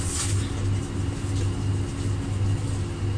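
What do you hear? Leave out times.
Epson L120 inkjet printer running its head-cleaning cycle.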